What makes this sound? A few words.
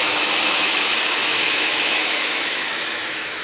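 table saw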